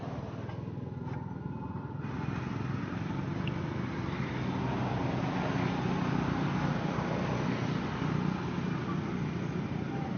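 Steady background rumble of motor traffic, growing louder about two seconds in.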